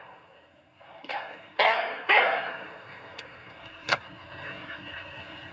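An electric demolition hammer breaking rock falls silent at the start. A few short, loud bursts follow between about one and two and a half seconds in, then two sharp clicks, over a low steady hum.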